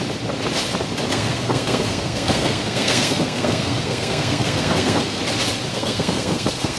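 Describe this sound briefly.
Express train running over a steel girder bridge, heard from aboard: a continuous rumble and clatter of the wheels on the rails with wind rush.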